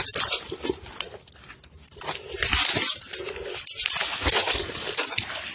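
Dry leaves and twigs rustling and crackling in irregular bursts, with a few sharp snaps, as a hand reaches through brush to pick up a downed dove.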